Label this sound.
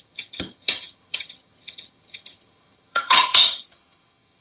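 clicks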